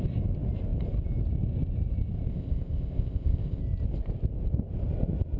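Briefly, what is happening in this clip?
Airflow buffeting the microphone of a paraglider's camera in flight, a steady low rumble. Faint short beeps of a variometer sound through it at changing pitches, the vario signalling climb.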